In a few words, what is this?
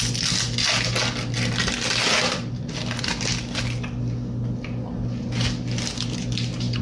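plastic wrapper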